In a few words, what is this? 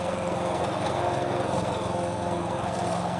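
lawn mower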